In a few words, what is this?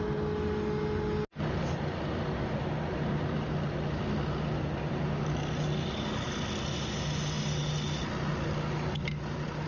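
power tools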